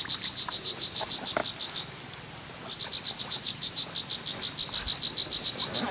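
A high-pitched animal trill of rapid, even pulses, about ten a second, which stops for about a second midway and then resumes. A few faint clicks sound alongside.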